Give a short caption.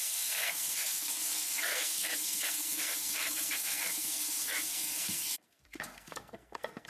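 Broccoli florets rinsed under running tap water in a plastic colander, the water hissing and the florets rattling.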